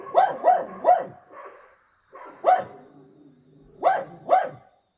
Park, Stary Sącz, Poland - (-194) Dog barking at night
Recording of a barking dog at night in a calm neighborhood.
województwo małopolskie, Polska, 16 November 2013